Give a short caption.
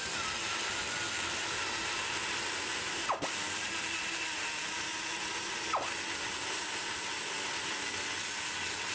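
Die grinder with a long-shank bit running steadily while grinding inside the cast-iron exhaust port of a small-block Chevy cylinder head: a high, steady whine over a grinding hiss.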